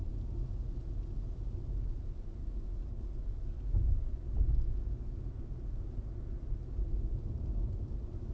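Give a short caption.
Steady low rumble of a car's tyre and road noise at about 80 km/h, heard from inside the cabin through a dashcam microphone.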